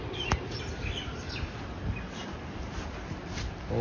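Outdoor background with a steady low hum and a few faint bird chirps, plus a single sharp click about half a second in.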